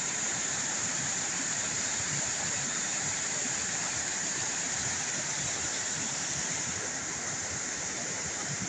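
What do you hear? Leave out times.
Small waterfall rushing white through narrow chutes in layered bedrock.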